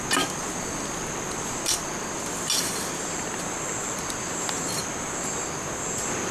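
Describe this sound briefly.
Insects chirring in a steady high-pitched drone.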